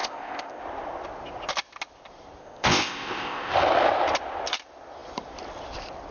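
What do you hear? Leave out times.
A Marlin Super Goose 10-gauge bolt-action shotgun being loaded, with small clicks and handling noise.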